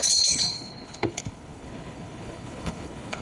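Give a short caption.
Hand ratchet wrench clicking rapidly as a bolt on an engine bracket is backed out.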